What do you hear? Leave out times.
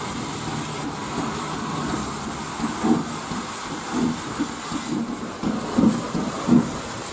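Steam locomotive hissing steam steadily.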